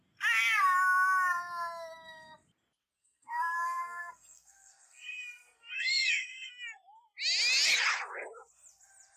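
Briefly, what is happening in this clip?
Domestic cats meowing and yowling in a run of separate calls.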